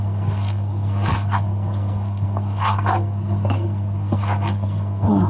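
A hand squishing and kneading raw minced meat with chopped onion, chillies and spices in a ceramic bowl: soft, wet, irregular squelches, a little louder around the middle and near the end, over a steady low electrical hum.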